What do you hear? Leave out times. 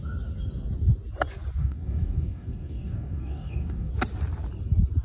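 Golf iron striking the ball.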